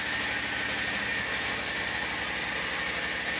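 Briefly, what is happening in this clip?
Large vertical band sawmill running steadily, with a constant machine hum under the hiss of the blade cutting through a log. The high hiss changes a few times as the cut goes on.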